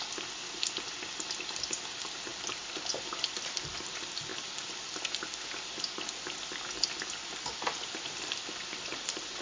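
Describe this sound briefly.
Breaded zucchini slices frying in hot oil.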